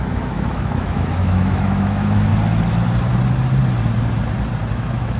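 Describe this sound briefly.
A Ferrari California and a Mercedes-AMG C63 coupe drive past at low speed, their V8 engines running over tyre and road noise.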